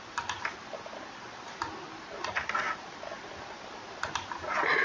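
Computer keyboard keys clicking: a few scattered keystrokes while text is edited on screen, ending with a louder short sound near the end.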